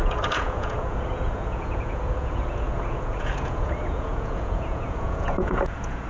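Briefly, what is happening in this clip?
A fox squirrel cracking and shelling sunflower seeds on a plastic feeder table right at the microphone, with a few sharp clicks.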